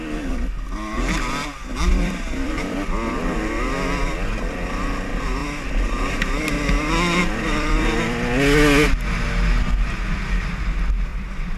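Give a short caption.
Dirt bike engine revving up and down with the throttle as it is ridden over a rough trail, over a steady low rumble of wind and vibration on the bike-mounted camera.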